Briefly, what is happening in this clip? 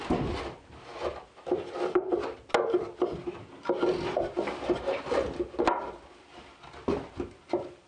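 Pine boards knocking, clattering and scraping against each other as a small wooden box is handled and fitted together.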